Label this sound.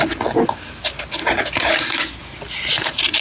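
paper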